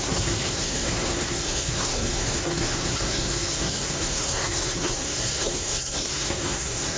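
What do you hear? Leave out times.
Steam locomotive J549, a Victorian Railways J class 2-8-0, hissing steam as it hauls a train of goods wagons slowly past.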